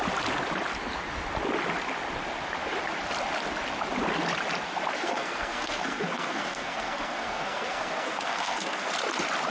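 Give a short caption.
A dog and a person wading through a shallow, stony river: irregular splashes and sloshes over the steady rush of flowing water.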